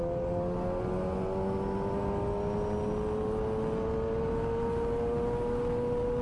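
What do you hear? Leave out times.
Kawasaki ZX-10R's inline-four engine running hard at high revs at top speed.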